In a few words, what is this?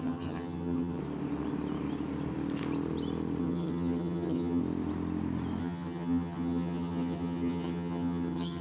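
engine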